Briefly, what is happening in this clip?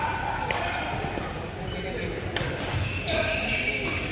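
Badminton play in a large indoor hall: sharp, irregular knocks of rackets striking shuttlecocks, mixed with thuds of players' footwork on the court.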